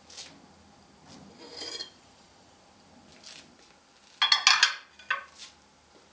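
A spatula stirring and scraping thick brownie batter in a stainless-steel bowl, then, about two-thirds of the way through, a quick clatter of hard knocks as a parchment-lined glass baking dish is set down on a board, the loudest sound, followed by a couple of lighter knocks.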